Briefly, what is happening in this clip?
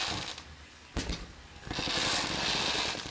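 Fireworks being fired.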